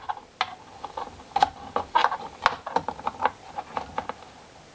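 Steel rule and pencil handled against a plastic turbine housing during marking out: a run of small irregular clicks, taps and scrapes that stops about four and a half seconds in.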